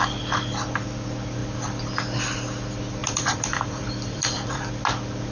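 Sharp clicks of a computer keyboard and mouse: a few faint ones, then a quick run of about four a little past three seconds in, then two louder single clicks, over a faint steady hum.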